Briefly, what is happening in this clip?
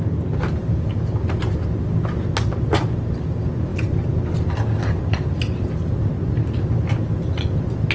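Scattered small clicks and crackles of grilled oyster shells and a plastic fork being handled on a takeout tray, with some chewing, over a steady low hum.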